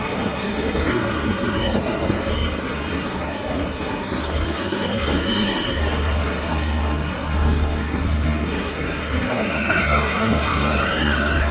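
Blue-and-white commuter train running along the platform, its cars and wheels rumbling on the rails, with a few faint high squeals near the end.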